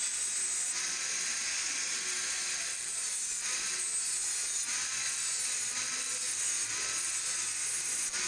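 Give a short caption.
Electric angle grinder with a cutting disc running continuously, cutting into the steel of an old ceramic tile cutter. A few times the motor's pitch dips and recovers as the disc bites.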